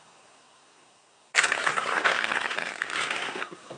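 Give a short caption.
Clear plastic piping bag crinkling and rustling as it is handled and filled with choux paste from a wooden spoon.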